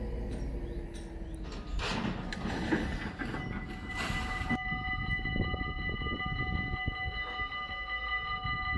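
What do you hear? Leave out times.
Roadwork machinery rumbling.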